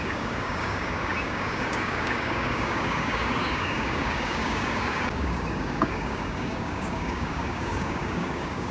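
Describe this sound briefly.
City street traffic at a busy intersection: a steady wash of passing cars and scooters.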